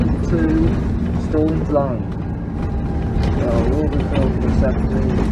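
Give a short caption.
A moving double-decker bus heard from inside its upper deck: engine and road noise make a low steady drone.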